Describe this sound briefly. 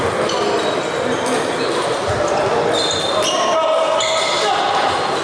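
Table tennis ball hits, many quick sharp clicks and short high pings of the ball on table and bats, in a large echoing hall over a steady murmur of voices.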